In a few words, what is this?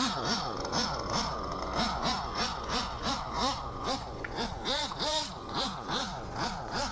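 nitro engine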